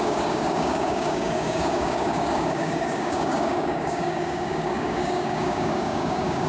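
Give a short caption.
R142A subway train pulling away on the express track.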